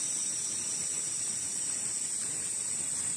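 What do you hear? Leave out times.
Steady high-pitched drone of insects, with a few faint sharp clicks.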